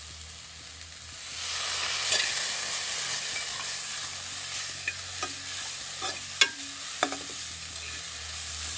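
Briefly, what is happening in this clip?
Shredded chicken and vegetables sizzling as they stir-fry in a metal pot, with a metal spoon scraping and clinking against the pot as it stirs.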